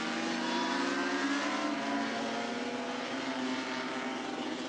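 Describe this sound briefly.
Several Yamaha TZ750 four-cylinder two-stroke racing motorcycles running at racing speed.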